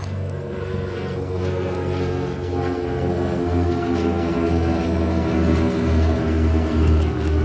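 Propeller drone of a small twin-engine plane flying low overhead, steady in pitch with a slow regular pulsing, growing gradually louder as it comes over.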